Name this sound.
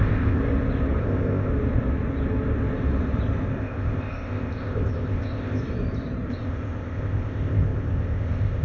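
locomotive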